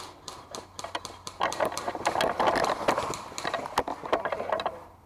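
Quick running footsteps with irregular clicks and knocks, cutting off suddenly near the end.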